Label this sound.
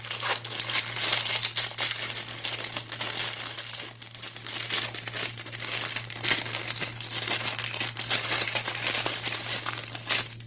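plastic packaging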